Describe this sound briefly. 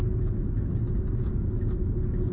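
Airbus A330-200 cabin noise heard from a window seat over the wing during the final approach, touchdown and rollout: a loud, steady rumble.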